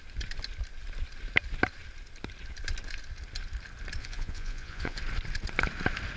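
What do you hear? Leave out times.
29er mountain bike ridden fast over a dirt singletrack, heard from a camera mounted on its handlebars: a constant low wind-and-tyre rumble with frequent sharp rattles and knocks as the bike jolts over bumps.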